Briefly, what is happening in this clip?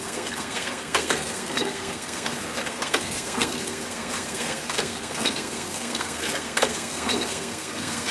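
Stones and broken rubble clattering and crunching as they are dug through and moved, with many sharp knocks over a steady low hum.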